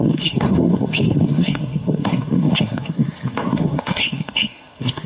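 Tennis balls knocking off racket strings and bouncing on a hard court during a rally: a series of sharp knocks over a low background rumble, dying away to a short lull near the end.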